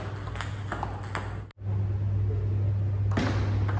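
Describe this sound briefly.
Table tennis ball hits.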